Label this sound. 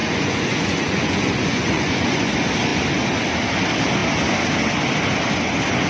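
river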